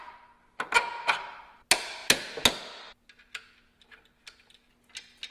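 Metal hand tools and mount hardware clanking against a steel engine mount bracket. There are several sharp knocks with a brief metallic ring in the first three seconds, then lighter, irregular taps and ticks.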